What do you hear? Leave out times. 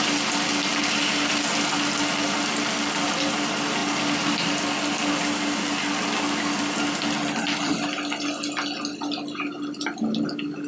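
Cornflour-coated marinated chicken pieces frying in hot oil in a non-stick frying pan.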